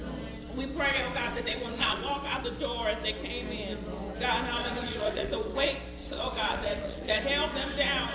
Covenant Worship Center 2622 San Pablo Ave, Berkeley, CA, USA - Prayer
This was recorded during the New Year's service for 2017~! Before the service began there was a lengthy prayer session. This was so long before the actual beginning of the event that not many people were there. I was seated in the front of the Church recording with binaural microphones.
31 December